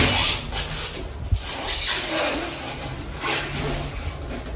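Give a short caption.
Hand rubbing and scraping at a door frame in several long strokes.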